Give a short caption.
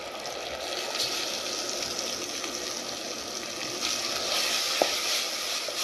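Blended tomatoes poured into a hot pan of fried onions and spices, sizzling.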